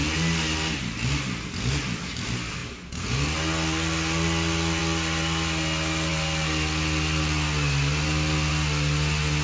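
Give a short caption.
Chainsaw running at speed.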